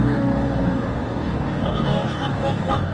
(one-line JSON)
{"title": "Ismailia, Qasr an Nile, Al-Qahira, Ägypten - Tahrir Square Traffic", "date": "2012-05-08 18:36:00", "description": "recorded in the evening hours (circa 9.15pm). Zoom H4N with internal microphones. Traffic at the Square.", "latitude": "30.05", "longitude": "31.24", "altitude": "18", "timezone": "Africa/Cairo"}